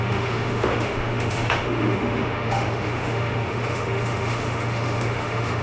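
Automotive paint reducer pouring from a plastic jug into a graduated mixing cup, a steady trickle of liquid, over a constant low hum. There is one light tap about two seconds in.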